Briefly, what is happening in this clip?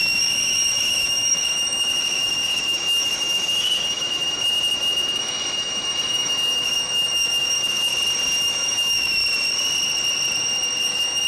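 Running sugarcane-crushing and jaggery-plant machinery: a steady high-pitched whine over a continuous mechanical din, unchanging throughout.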